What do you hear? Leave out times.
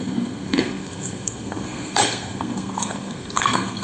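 Close-up crunching and chewing of a dry chunk of edible clay.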